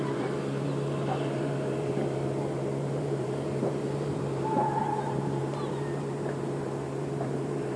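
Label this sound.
boat engine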